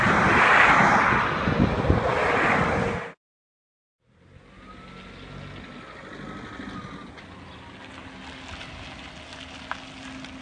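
Car and lorry passing close on a motorway: a loud rush of tyre and engine noise that swells twice and then cuts off abruptly. After a second of silence comes a much fainter, steady outdoor hum.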